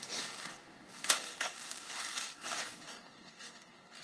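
Plastic chassis and circuit board of a smashed CRT television cracking and snapping as they are pulled and broken apart by hand, with a sharp snap about a second in and a smaller one just after.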